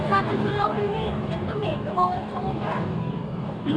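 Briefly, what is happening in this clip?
People talking in the background over a steady low drone.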